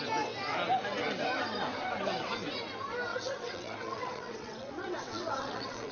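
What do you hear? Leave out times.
Street crowd chattering and calling out, many voices overlapping.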